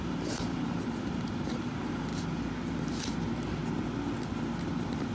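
Pen writing on paper: faint short scratching strokes, with two sharp clicks a few seconds apart, over a low steady background hum.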